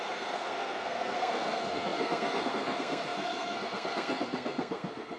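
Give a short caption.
Container freight train wagons passing at speed.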